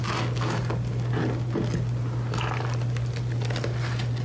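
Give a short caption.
Soft crackling, squishing crunches as a wet, soaked soap block is pressed and crumbled by hand in sudsy water, over a steady low hum.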